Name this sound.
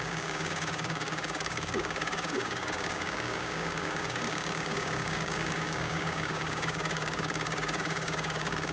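drone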